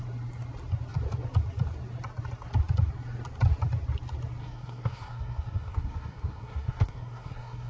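Computer keyboard typing: irregular runs of keystrokes, with a sharper keystroke near the end, over a steady low hum.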